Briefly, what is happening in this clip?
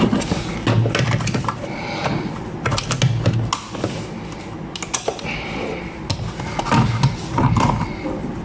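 Hard plastic clicks, taps and rattles as a Toyota Yaris driver's power window switch panel is handled and pressed back into the door trim.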